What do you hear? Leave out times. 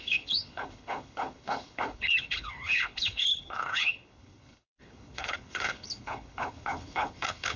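Javan myna (jalak kebo) singing in full voice: long runs of rapid, repeated sharp chattering notes and whistles.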